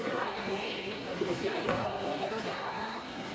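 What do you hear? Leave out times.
A basketball bouncing on a hardwood gym floor, irregular sharp strikes among players' footsteps, with indistinct voices carrying in a large, echoing gym.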